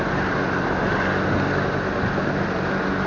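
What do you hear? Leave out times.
Motor scooter engine running steadily while riding at low speed, with wind noise on the handlebar-mounted microphone.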